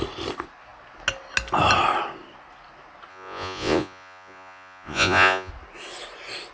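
Soup being slurped from a spoon, several short noisy sips, the loudest a little over one and a half seconds in. Just before that loudest sip, the spoon clinks once against the bowl with a short ring.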